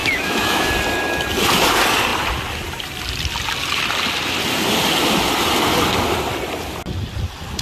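Small sea waves breaking and washing up over a pebble beach, surging about one and a half seconds in and again a few seconds later, then easing off near the end.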